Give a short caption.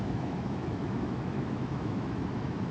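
Ocean surf breaking on a sandy beach, a steady wash of noise mixed with wind rumbling on the microphone.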